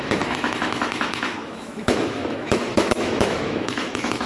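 Consumer firework batteries (Riakeo Glück und Seligkeit 2 and Tsunami 2) firing, their shells bursting in sharp bangs: two just after the start, then a quick run of about five from around one and a half seconds in.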